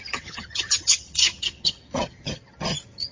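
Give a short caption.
Baby macaque screaming in distress.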